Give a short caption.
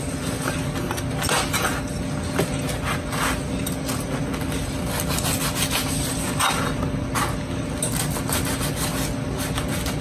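A knife sawing through crisp toast on a plate to cut it into crouton cubes: crunchy scraping strokes and scattered clicks of the blade on the plate.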